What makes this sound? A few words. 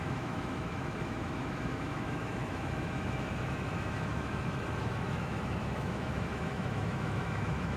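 tractor engine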